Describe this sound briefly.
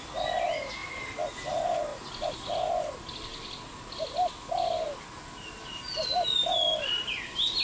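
Spotted dove cooing: low coos repeated in short groups of two or three.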